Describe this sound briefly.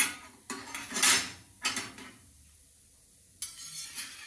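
Slotted metal spatula scraping and knocking against a cast-iron pan as a puffed flatbread is pressed and turned: several rasping scrapes in short spells and a few sharp taps.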